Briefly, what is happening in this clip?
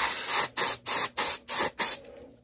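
Airbrush spraying paint in many short hissing bursts, stopping and starting as the trigger is worked, while a base coat goes onto a model.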